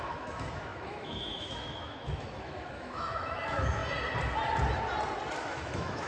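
Volleyball bouncing on a hardwood gym floor, a few low thumps in the second half, over voices echoing in a large gym.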